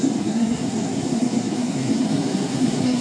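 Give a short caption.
Rome Metro MB100 electric train pulling out of the station: wheel and rail noise with rising electric motor whines as it gathers speed.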